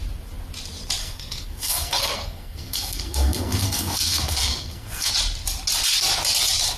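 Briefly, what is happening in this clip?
Dogs' claws clicking and pattering irregularly on a wooden floor as two dogs shuffle around each other.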